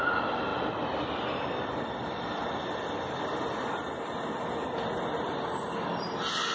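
São Paulo Metro train running past at close range: a steady rumble of steel wheels on the rails, with a brief wheel squeal just after the start. The noise turns hissier near the end.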